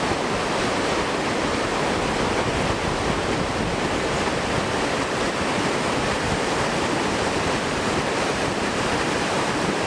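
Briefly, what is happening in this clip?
Rocky jungle river rushing over boulders in white-water rapids: a steady, continuous roar of water.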